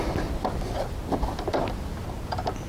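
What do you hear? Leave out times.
Baby Lock sewing machine stitching a quarter-inch seam through cotton batik strips, heard as quiet, light ticking and clicking.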